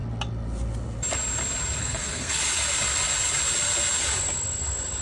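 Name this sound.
cordless drill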